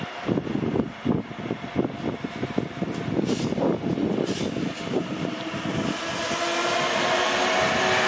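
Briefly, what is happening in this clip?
DB class 146 electric locomotive passing with double-deck coaches: the wheels clatter, and the drive gives a whine that rises slowly in pitch as the train gathers speed.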